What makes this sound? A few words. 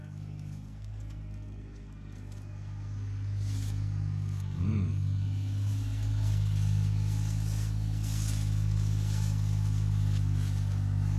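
engine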